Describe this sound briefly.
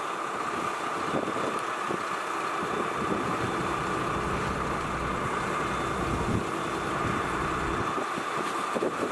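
Fire engine running steadily, its engine and pump giving a constant hum.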